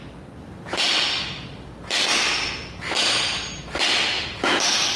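P90 gel blaster firing single shots in semi-auto mode, the gel balls smacking into a steel target plate that rings briefly after each hit. About six shots, roughly a second apart, the last two in quick succession.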